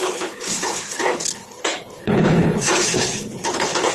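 Wooden spatula scraping and knocking against a non-stick frying pan as adai is worked in it, in irregular strokes, with one heavy thump a little past two seconds in.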